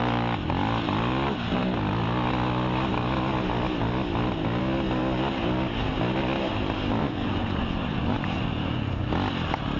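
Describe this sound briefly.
KTM 450 XC quad's single-cylinder four-stroke engine being ridden hard, its pitch climbing and dropping again and again as the throttle is worked.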